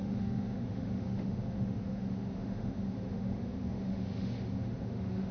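Car cabin noise while driving at a steady speed: a steady low hum of engine and road noise.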